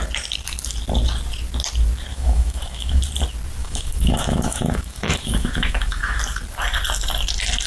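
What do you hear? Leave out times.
A cat licking and chewing at a piece of raw meat: irregular wet smacking and crunchy biting clicks.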